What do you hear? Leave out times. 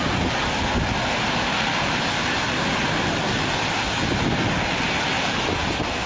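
Rough storm surf breaking on a rocky shore, a steady loud rush, with wind blowing on the microphone.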